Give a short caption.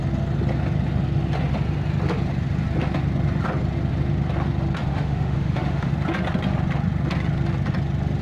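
Komatsu PC45 mini excavator's diesel engine running steadily as it digs.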